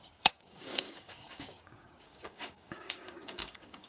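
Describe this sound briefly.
Hands handling tools and parts around an engine.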